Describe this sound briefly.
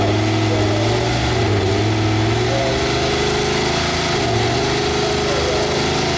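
Boosted Mercury Marauder V8 launching at full throttle down a drag strip, its engine note stepping down a few times as it shifts up through the gears.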